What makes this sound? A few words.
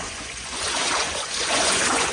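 waves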